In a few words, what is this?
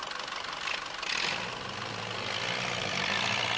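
tractor engine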